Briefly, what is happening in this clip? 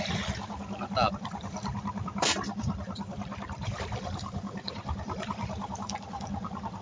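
A small fishing boat's engine idling with a steady low hum while water splashes against the boat.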